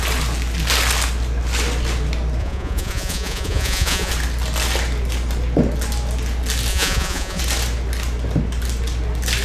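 Foil trading-card packs crinkling and tearing as they are handled and opened, with cards sliding and shuffling, in a run of irregular rustles and a sharper tap about five and a half seconds in, over a steady low hum.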